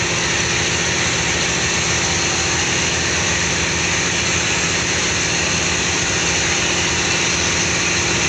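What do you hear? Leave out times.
Car ferry's diesel engines running steadily under way.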